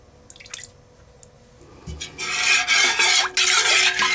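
A few faint ticks, then from about two seconds in a utensil stirring liquid in a stainless steel pot, scraping and knocking against the metal.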